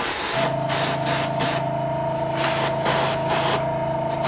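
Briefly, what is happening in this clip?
Airbrush spraying thinned paint in short, quick hissing passes over the steady hum of its compressor.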